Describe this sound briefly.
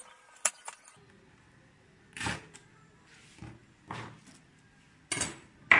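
Kitchen knife slicing kamias (bilimbi) fruits on a cutting board: irregular sharp clicks as the blade meets the board.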